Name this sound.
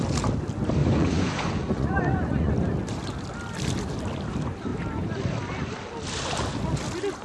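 ocean waves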